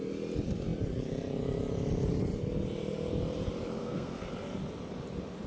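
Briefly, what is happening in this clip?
Road traffic passing close by: a vehicle engine accelerating.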